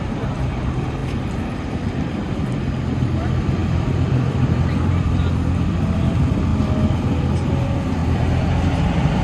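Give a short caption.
Street traffic: a motor vehicle engine running close by with a steady low hum.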